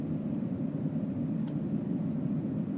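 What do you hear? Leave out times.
Steady cabin roar of an Airbus A380 in its climb after takeoff: jet engine and airflow noise heard from a window seat inside the cabin, holding an even level.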